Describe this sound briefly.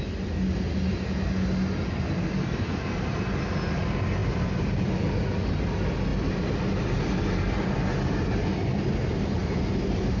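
Freight train cars rolling past at close range: a steady, loud rumble of steel wheels on the rails that runs without a break.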